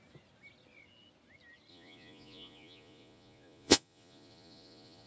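A single sharp shot from a Reximex Throne Gen2 PCP air rifle firing a slug, about four seconds in. Faint bird chirps come before it.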